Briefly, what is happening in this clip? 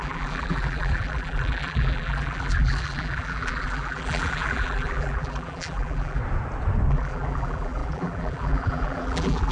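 Outdoor sound on a fishing kayak: wind rumbling on the microphone and water sloshing against the hull. Scattered light clicks and a few knocks come from rod and reel handling.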